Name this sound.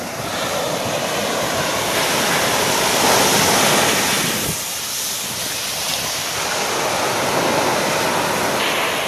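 sea waves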